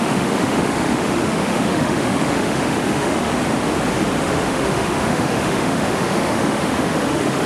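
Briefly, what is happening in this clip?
Floodwater pouring through a small dam's spillway openings and churning below as fast whitewater: a steady, loud rush.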